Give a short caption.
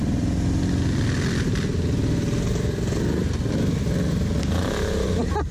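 ATV engines running at idle close by, with shouting voices over them for much of the time.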